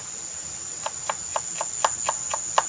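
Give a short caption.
Large knife chopping red chilies and shallots on a wooden cutting board: irregular sharp knocks.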